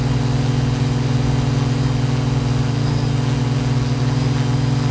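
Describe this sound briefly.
Hexacopter drone's electric motors and propellers humming steadily, heard from on board.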